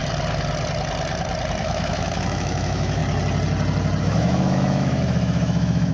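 Engine of the Bear Foot monster ride truck running steadily at idle, its pitch stepping up slightly about four seconds in.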